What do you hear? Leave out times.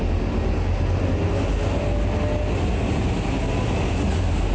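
Scania K230UB city bus under way, heard from inside the cabin.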